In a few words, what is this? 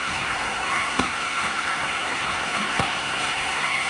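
vacuum cleaner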